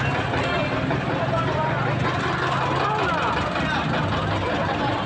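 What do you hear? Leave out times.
Indistinct chatter of several people's voices over a steady low engine hum, like idling traffic.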